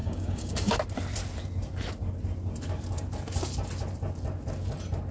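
A short animal call, two quick cries together just under a second in, over a steady low hum.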